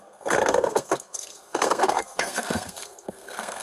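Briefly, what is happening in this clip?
Irregular rustling, crackling and knocking as a gloved hand rummages through clothing, plastic packaging and cardboard boxes on a vehicle's back seat during a search.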